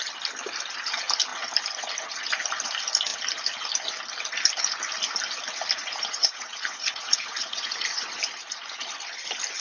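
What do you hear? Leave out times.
A chicken and vegetable stir-fry sizzling in an electric skillet: a steady dense hiss full of tiny pops.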